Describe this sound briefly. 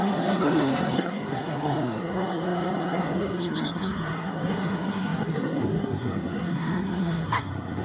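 A stream of motorcycles riding past one after another, the engines overlapping in a continuous drone. Individual bikes' engine notes drop in pitch as they go by.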